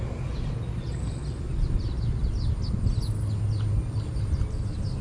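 Wind buffeting the microphone in a steady low rumble, with a bird chirping in a quick run of short falling notes from about half a second in.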